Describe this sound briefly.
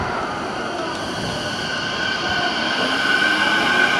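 Odakyu electric commuter train moving through the station.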